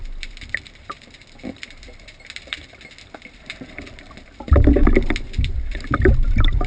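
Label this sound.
water splashing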